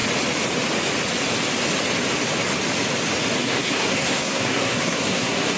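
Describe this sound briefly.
Muddy floodwater rushing in a swollen, fast-flowing river: a loud, steady rushing noise.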